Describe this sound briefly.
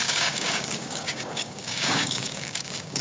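Hands scooping, squeezing and dropping handfuls of dry crumbled concrete gravel and dust.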